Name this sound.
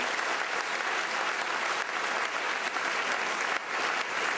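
applause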